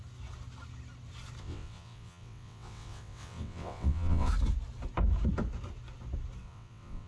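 A car's underbody service access panel being handled and fitted back into the underbody cover: light rustling at first, then a cluster of knocks and rattles around the middle as the panel is pushed into place, and a few light clicks near the end. A steady low hum runs underneath.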